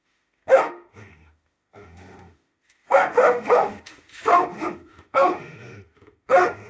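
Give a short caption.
A dog barking repeatedly.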